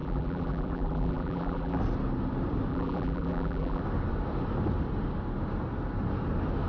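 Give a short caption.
A car driving at highway speed: a loud, steady rumble of tyres, wind and engine, heaviest in the deep range, heard from inside the car.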